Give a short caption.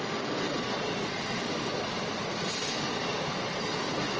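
SBB RABe 501 Giruno electric multiple unit passing close by.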